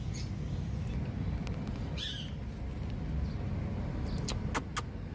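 Rose-ringed parakeet giving a few short squawks, the loudest one about two seconds in and falling in pitch, over a steady low rumble. A few sharp clicks come near the end.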